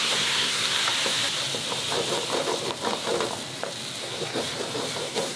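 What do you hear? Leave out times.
Kitchen work on ragu sauce: first a few light clinks and knocks of utensils over a steady hum.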